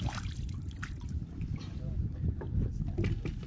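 Steady low rumble of wind on the microphone and water moving against the hull of a small outrigger fishing boat at sea, with scattered short clicks and knocks.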